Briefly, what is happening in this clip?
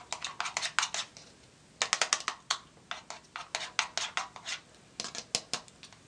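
Metal spoon stirring a thick yeast and warm-water mixture in a plastic cup, clicking and scraping quickly against the cup's sides.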